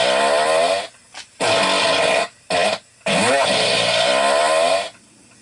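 Three long, pitched farts, one after another, each lasting about one to two seconds with a wavering pitch and short pauses between them.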